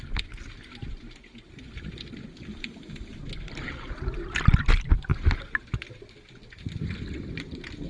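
Underwater scuba ambience: divers' exhaled bubbles rumbling and gurgling, with scattered knocks. The loudest stretch comes about four and a half to five and a half seconds in.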